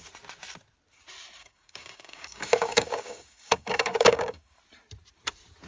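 Plastic tabs of a cabin air filter access cover being pried and popped out by a gloved hand: plastic scraping and rustling in two louder bouts midway, with a few sharp clicks.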